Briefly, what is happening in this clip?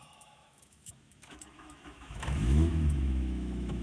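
A Mk1 Volkswagen's engine being started: a key click.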